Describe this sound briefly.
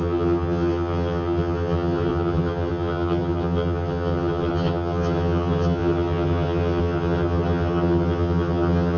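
Electric boat drive running steadily while the boat cruises slowly, a constant hum-like tone over a steady rush of water and air noise.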